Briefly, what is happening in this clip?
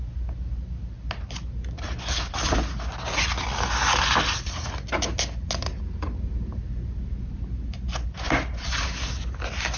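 Pages of a hardcover picture book being handled and turned.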